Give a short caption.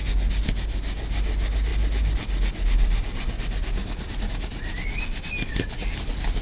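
A towel is rubbed over a hard, freshly set aluminium-powder casting in quick, steady back-and-forth strokes, buffing the cast to bring up a metallic shine.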